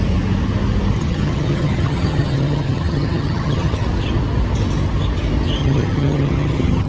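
Road traffic: a steady low rumble of cars with a faint engine hum, and a few faint high chirps around the middle. The sound drops off abruptly near the end.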